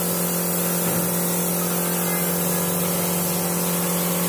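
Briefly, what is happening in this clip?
Gravity-feed paint spray gun blowing wood polish onto panelling: a steady hiss of compressed air, with a steady hum underneath.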